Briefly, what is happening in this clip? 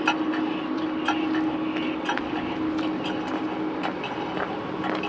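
City street ambience.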